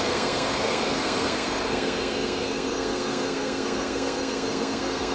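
JBC hot air rework station blowing hot air at 320 °C and 40% airflow onto a display FPC connector to desolder it: a steady rushing hiss, its highest part easing off slightly about two seconds in.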